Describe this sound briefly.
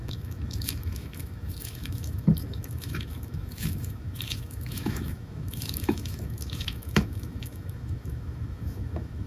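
Close-miked eating of instant ramyeon noodles and a chicken-mayo rice bowl.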